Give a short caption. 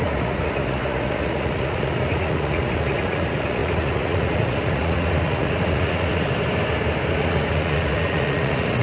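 Truck engine and road noise heard from inside the cab while driving, a steady rumble with faint humming tones.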